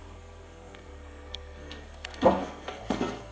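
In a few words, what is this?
door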